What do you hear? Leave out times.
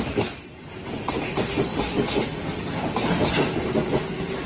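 Freight train of cement tank wagons rolling past, wheels clattering over the rail joints.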